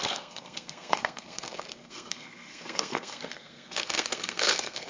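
Sterile wound-dressing packets being handled and crinkled, in scattered crackles that grow denser and louder about three and a half seconds in.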